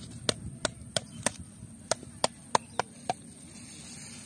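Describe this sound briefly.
A plastic bottle's capped end striking a snail shell on the ground.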